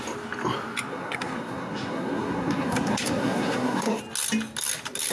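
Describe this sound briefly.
Hand ratchet wrench clicking in quick bursts of short strokes while bolts on a car's underside are worked.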